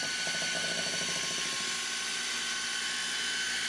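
Electric hand mixer running steadily with a constant whine, its beaters mixing cake batter in a glass bowl.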